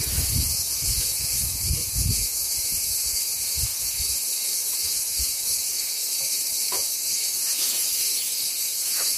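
Steady high hiss, with a few soft low knocks in the first couple of seconds.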